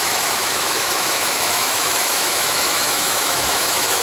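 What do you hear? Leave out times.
Lionel model trains running around the layout's track loops: a steady, even whir of the locomotives' motors and the wheels on the rails.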